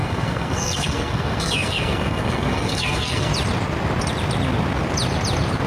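Birds chirping: short, high calls that slide downward, in little groups of two or three. Under them runs a steady low rumble.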